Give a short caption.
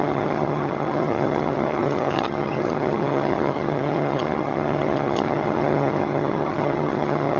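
Steady cabin noise of a Boeing 737-800 in flight: its CFM56-7B turbofan engines and the air rushing past the fuselage make a constant loud noise with a few steady hum tones.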